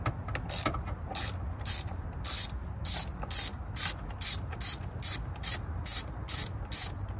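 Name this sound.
ratchet wrench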